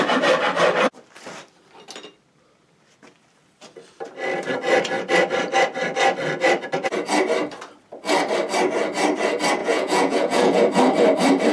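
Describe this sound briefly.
Steel hand file rasping along a walnut gun stock in quick, repeated strokes. The filing pauses briefly a few times.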